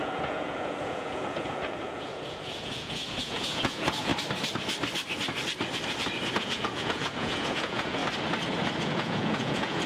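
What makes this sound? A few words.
train wagons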